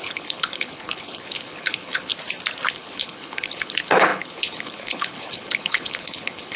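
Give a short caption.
Silicone spatula stirring grated cucumber with oil and vinegar in a stainless steel bowl: a run of quick clicks and scrapes, with several louder knocks of the spatula against the bowl.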